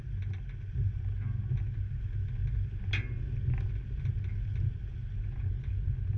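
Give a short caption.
Land Rover driving a rough, muddy green lane: a steady low rumble from the vehicle, with scattered knocks and rattles.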